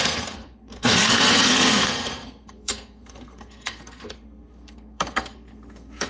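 Small electric food processor, run by pressing down on its lid, chopping chunks of cooked roast beef in two pulses of about a second each, stopping for the first time about half a second in. Afterwards a few plastic clicks and knocks as the lid is worked off the bowl.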